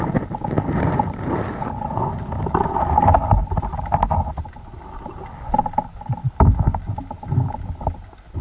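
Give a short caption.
Muffled underwater noise picked up through a speargun-mounted camera's housing: irregular swells of water rush and low knocks from the diver's movement, over a faint steady hum.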